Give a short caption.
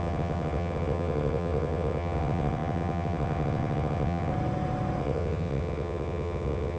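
Iveco Crossway 14.5 LE bus with a Voith automatic gearbox under way, heard from inside the passenger cabin: a steady low engine drone and road noise, with a whine that steps up and down in pitch several times as the bus changes speed.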